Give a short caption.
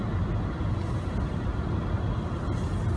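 Steady running noise inside the cabin of a 2012 Hyundai Santa Fe: a low, even rumble with an air hiss over it, from the idling engine and the HVAC blower fan, whose motor bearings have just been cleaned and lubricated.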